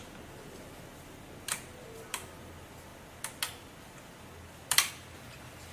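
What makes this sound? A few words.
embroidery machine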